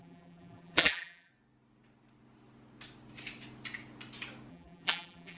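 APS-style air pistol firing a single sharp shot about a second in. From about the third second comes a run of small clicks and clacks as the pistol is handled, with two louder clacks near the end.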